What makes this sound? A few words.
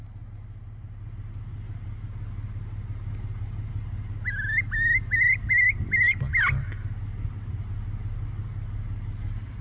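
bird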